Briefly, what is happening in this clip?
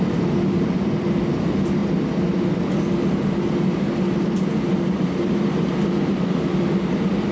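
Cabin noise of an Airbus A320-214 taxiing: its CFM56-5B engines at idle, a steady rumble with a constant two-note hum.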